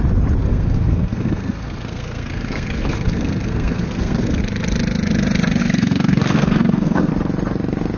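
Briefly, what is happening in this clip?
Motorcycle engine running steadily while riding along a rough, cracked concrete road, with wind rumbling on the microphone.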